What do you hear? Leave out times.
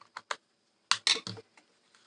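Hand screwdriver driving a small screw through an LED board into a plastic lamp housing.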